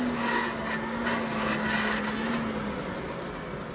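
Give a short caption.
Coal forge blower running with a steady hum over the roar and crackle of the fire as the piece heats.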